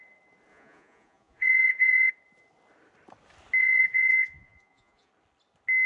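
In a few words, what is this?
beeper collar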